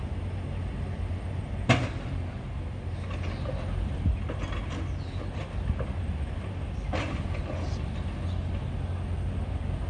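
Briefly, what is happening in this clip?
Steady low-pitched rumble of outdoor background noise.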